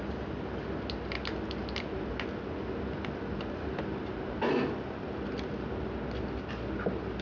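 Small plastic clicks and light scrapes as the glued LCD display of a Vivo Y93 phone is pried away from its frame, with one louder short tearing rasp about four and a half seconds in as the adhesive gives, over a steady low hum.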